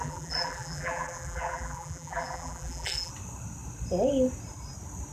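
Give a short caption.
Crickets chirping faintly, a steady run of short high pulses.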